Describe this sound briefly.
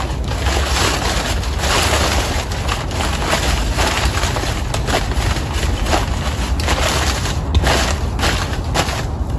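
Brown kraft paper crinkling and rustling as it is handled and spread over the soil, with a few sharper knocks.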